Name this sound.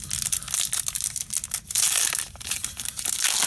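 card pack wrapper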